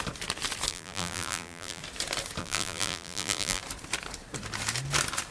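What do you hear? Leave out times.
Paper being folded and crumpled by hand.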